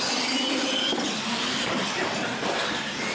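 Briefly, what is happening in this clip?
Radio-controlled monster trucks launching and racing across a concrete floor.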